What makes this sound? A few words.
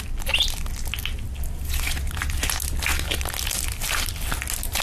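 slime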